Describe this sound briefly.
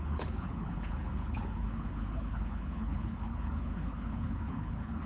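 A tennis ball is struck and bounced on a hard court, giving a few sharp, widely spaced pops.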